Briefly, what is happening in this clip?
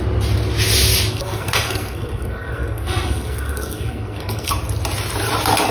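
Ladle stirring freshly pressure-cooked biryani rice in a pressure cooker pot: soft squishing and scraping.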